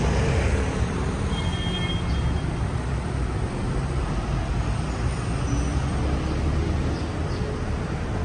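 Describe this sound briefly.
Road traffic on a city street.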